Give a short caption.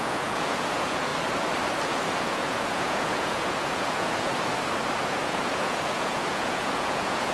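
Spokane Falls in heavy flow: a wide sheet of water pouring over a spillway crest and crashing into churning white water below, making a loud, steady rush.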